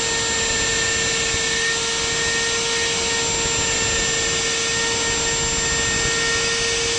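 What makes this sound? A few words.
CNC router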